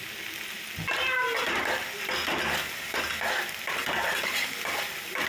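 A spoon stirring and scraping in a pan as ground paste is mixed into cooked beetroot for thoran, with light sizzling. The irregular scrapes and knocks begin about half a second in.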